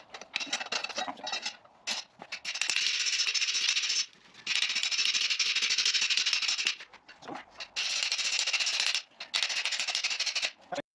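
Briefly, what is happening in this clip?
Gas torch hissing steadily in several spells, heating a seized thrust nut on a Bristol Hercules reduction gear, each spell cutting off abruptly. Between the spells comes a run of sharp metallic clicks and knocks.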